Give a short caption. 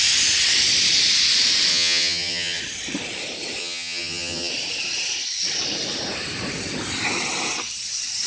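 Gravity-feed air spray gun hissing as it sprays primer onto a plastic bumper.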